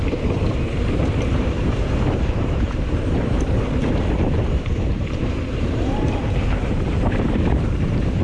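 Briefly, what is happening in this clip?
Wind buffeting the microphone and tyres rolling over a dry dirt trail as a mountain bike descends, with a few small knocks from the bike.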